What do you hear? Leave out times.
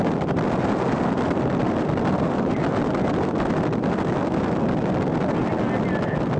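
Wind blowing across a handheld camera's microphone at extreme altitude: a steady, low rush with no breaks.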